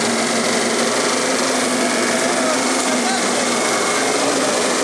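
Jeep Grand Cherokee's engine held at steady high revs as its mud-tyred wheels spin in mud, straining to climb a steep slope. People's voices shout over it.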